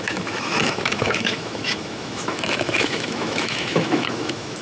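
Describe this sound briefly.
Irregular clicks, taps and light scraping from a camera being handled and repositioned.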